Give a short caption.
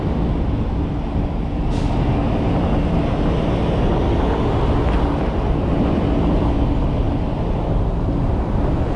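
A car driving through city traffic.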